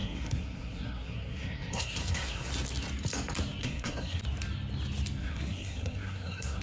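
Hands handling a plastic-wrapped manga volume and a paper card over a cardboard mailer: scattered light taps and crinkles of the wrapping, over a steady low hum.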